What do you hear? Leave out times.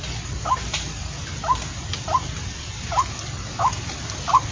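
White-breasted waterhen giving its monotonous territorial call.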